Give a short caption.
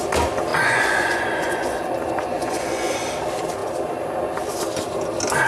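Several sharp knocks and clunks of a hand tool and fittings being handled under a sink cabinet.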